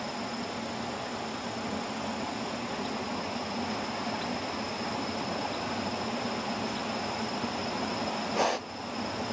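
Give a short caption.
Steady outdoor background hiss with a continuous high-pitched insect drone over it.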